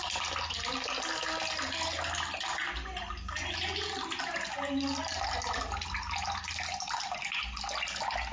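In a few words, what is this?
running water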